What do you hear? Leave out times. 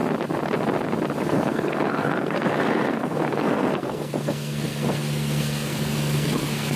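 Passenger ferry under way.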